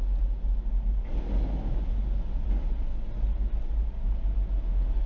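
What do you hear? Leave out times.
Steady low rumble of a car driving on a wet road, heard from inside the cabin.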